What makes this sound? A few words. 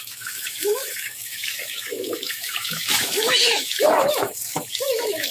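water splashing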